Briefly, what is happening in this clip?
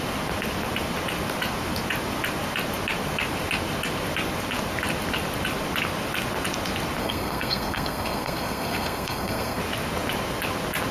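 Ragdoll cat lapping milk from a stainless steel bowl.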